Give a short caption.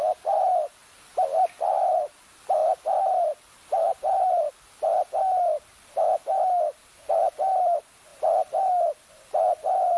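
Spotted dove cooing.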